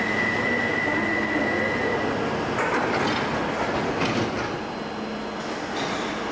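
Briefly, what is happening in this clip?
London Underground 1972 stock tube train standing at a platform.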